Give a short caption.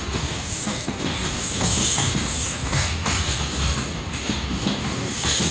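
Freight container wagons rolling past on steel rails, wheels clattering over the rail joints.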